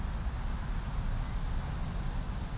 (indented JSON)
{
  "title": "Moorlinse, Berlin Buch - near the pond, ambience",
  "date": "2020-12-24 11:19:00",
  "description": "11:19 Moorlinse, Berlin Buch",
  "latitude": "52.64",
  "longitude": "13.49",
  "altitude": "50",
  "timezone": "Europe/Berlin"
}